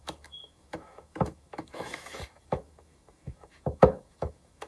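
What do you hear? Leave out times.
Soft, irregular clicks and taps of a soldering iron tip being worked along the seam of a 3D-printed PLA helmet, melting the plastic to weld the pieces together.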